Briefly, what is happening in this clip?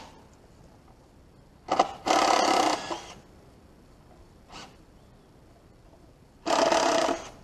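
Cordless power driver sinking screws into wooden boards to join the corners of raised garden beds.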